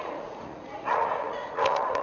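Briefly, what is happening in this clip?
A Chinese crested powder puff barking in short repeated bursts, about eight in all.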